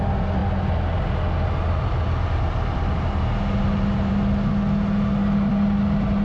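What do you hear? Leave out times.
Adventure motorcycle engine running under way, with steady wind rush.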